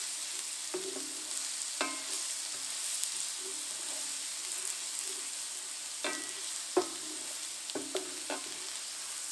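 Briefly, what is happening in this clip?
Butter sizzling and foaming as it browns in an enameled cast-iron Dutch oven, while a wooden slotted spatula stirs and scrapes across the bottom of the pot in repeated strokes.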